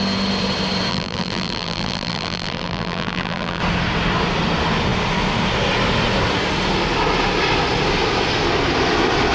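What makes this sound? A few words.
jet airliner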